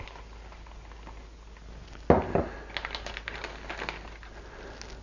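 Handling of a plastic zipper bag filled with almond flour on a countertop: a sharp knock a little over two seconds in, then light crinkling and small ticks of the plastic.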